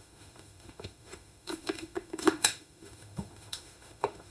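Screwdriver turning the screw that holds a solder spool on its hub: a quick run of small clicks and scrapes about halfway through, then two single clicks near the end.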